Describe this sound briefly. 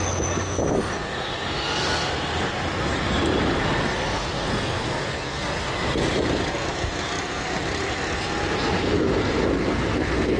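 Road and wind noise heard from inside a moving vehicle on the highway, with wind buffeting the microphone.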